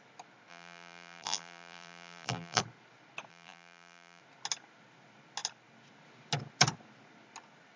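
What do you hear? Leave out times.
Computer mouse and keyboard clicks at uneven intervals, several coming in quick pairs.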